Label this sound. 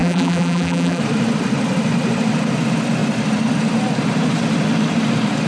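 kart engine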